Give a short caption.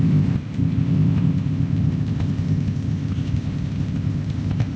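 Several sportbike engines idling together in a steady, loud drone, the nearest a Kawasaki Ninja.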